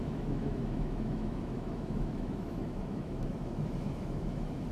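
Steady wind and road noise inside a moving car with the side window lowered, tyres running on a wet road.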